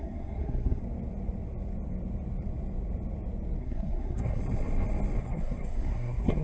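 Steady low rumble of a car's engine and its tyres on a snowy road, heard from inside the cabin by a dashcam. About four seconds in it turns hissier, and near the end a brief falling tone sweeps down.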